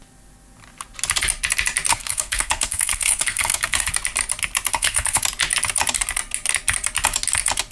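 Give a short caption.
Fast continuous typing on a Truly Ergonomic Cleave keyboard with Outemu PG816 optoelectric snap-action switches.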